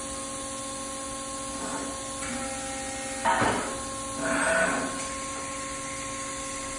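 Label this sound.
coping machine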